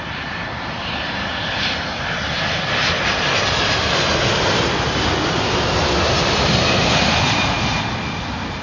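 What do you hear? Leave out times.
Boeing 767-300ER jet airliner on final approach passing low overhead.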